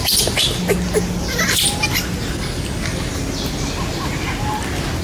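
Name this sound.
bird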